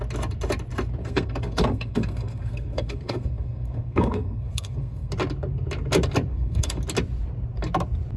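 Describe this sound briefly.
Scattered clicks, knocks and light clatter of plastic engine-bay parts being handled and fitted by hand, over a steady low hum.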